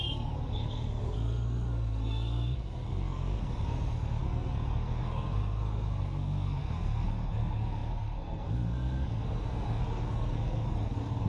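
Kawasaki Z800's inline-four engine running at low revs as the bike creeps along, a deep rumble that swells and eases every couple of seconds.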